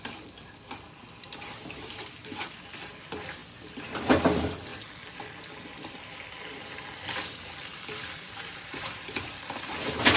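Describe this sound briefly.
Pork and green pepper strips sizzling in a frying pan as they are stir-fried with chopsticks, with many small clicks of the chopsticks against the pan.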